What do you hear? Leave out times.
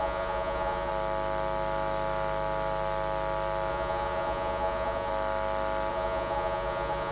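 Steady electrical mains hum and buzz in the audio feed, a stack of unchanging tones with a slow waver low down.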